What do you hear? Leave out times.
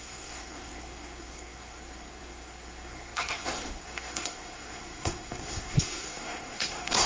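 A short burst of rustling wood-shaving bedding, ending in a sharp click, as a boa constrictor strikes at its prey and flings the shavings. Scattered light clicks and taps follow.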